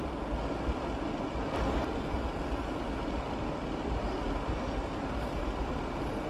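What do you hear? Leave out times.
A steady low rumble of background machinery noise, with a few soft taps of a chef's knife slicing a tomato on a plastic cutting board.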